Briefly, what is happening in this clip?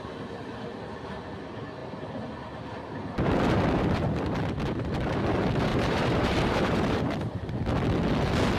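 Moving air-conditioned passenger train heard from an open coach door: a steady running rumble and rush with wind on the microphone.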